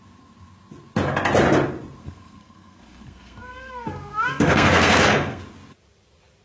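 A cat meows once, a short wavering call, between a dull knock about half a second in and a louder, rough noisy burst lasting over a second that follows right after the meow. The sound cuts off abruptly near the end.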